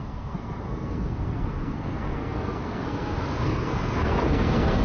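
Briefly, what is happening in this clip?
Ocean surf: waves breaking and washing in.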